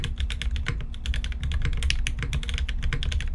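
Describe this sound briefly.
Fast continuous typing on an F2-84 mechanical keyboard with lubed, linear Cherry MX Black switches fitted with 65 g springs, in an aluminium plate, under GMK keycaps.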